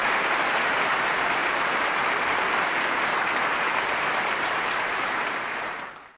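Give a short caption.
Large crowd applauding, a dense, steady wash of clapping.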